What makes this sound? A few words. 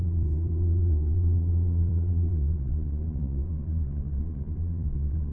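car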